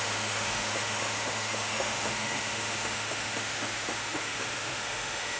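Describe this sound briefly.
Komatsu tracked machine's diesel engine running, heard from the cab, with a steady high whine over the low engine hum.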